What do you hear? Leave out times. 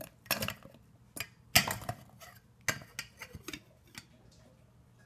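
Frozen berries dropping from a bowl into a stainless steel blender jar: a run of irregular hard clattering knocks against the metal.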